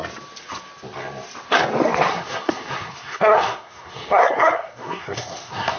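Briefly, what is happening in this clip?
Two dogs play-fighting.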